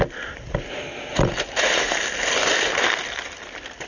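Dry fallen leaves crackling and rustling as a gloved hand pushes through the leaf litter: a few sharp crackles in the first second and a half, then about a second and a half of continuous rustling that fades out.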